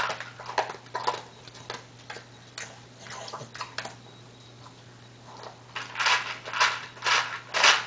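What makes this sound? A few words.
dog eating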